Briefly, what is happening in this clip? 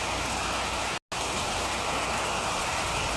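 Heavy typhoon rain pouring steadily onto foliage and a flooded yard, an even hiss.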